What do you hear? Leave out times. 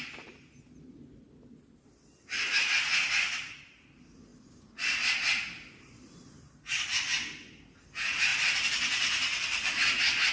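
Magpie giving its rattling chatter, a warning call, in five bursts separated by short pauses.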